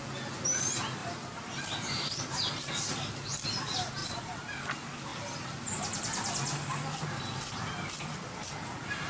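Fresh white radish being sliced into sticks against a fixed upright metal blade: a string of short, crisp cutting snaps at an irregular pace, roughly one or two a second. Now and then a bird chirps, with a fast high trill near the middle.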